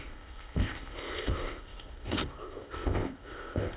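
Footsteps climbing carpeted stairs: about six dull thumps, one roughly every three-quarters of a second.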